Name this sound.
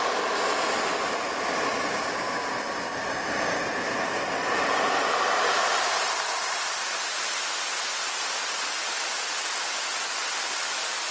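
jet engine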